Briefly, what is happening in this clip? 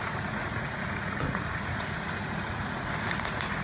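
Batter-coated dates deep-frying in hot oil in a kadai, the oil sizzling and bubbling.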